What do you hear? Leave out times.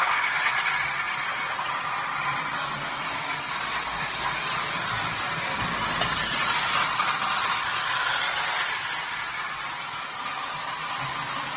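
Marx plastic windup toy train running on tinplate track: the clockwork spring motor whirring and the wheels clattering along the rails, growing louder and fading as it circles the loop.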